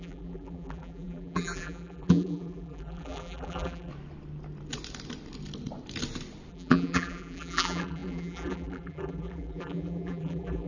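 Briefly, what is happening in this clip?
Close-miked eating.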